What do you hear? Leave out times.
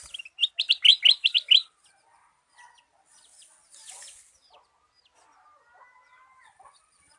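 Ruby-throated bulbul (kutilang emas) singing.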